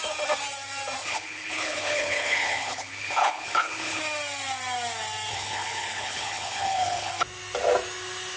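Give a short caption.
Handheld rotary tool spinning a small brass wire brush against the aluminium cup's inside: a motor whine whose pitch sags and recovers as the brush bears on the metal, over a scratchy hiss, with a few sharp clicks.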